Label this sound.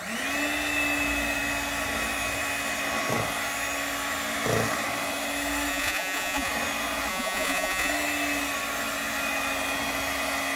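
hand mixer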